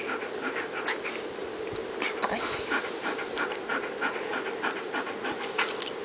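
A baby panting in quick, irregular breaths with small mouth clicks while sipping ice water from a glass.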